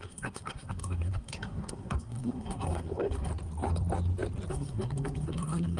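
Wet chalk being chewed close to the microphone: irregular crunchy, moist clicks and crackles. A low steady hum joins about half a second in.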